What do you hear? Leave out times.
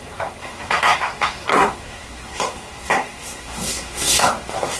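Small clear communion cups being lifted from and set down into the holes of a wooden communion tray.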